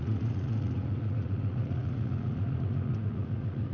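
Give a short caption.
Diesel engine of a Pakistan Railways Hitachi diesel-electric locomotive idling with a steady low hum.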